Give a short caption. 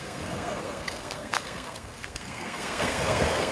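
Small ocean waves washing up and breaking on a sandy beach.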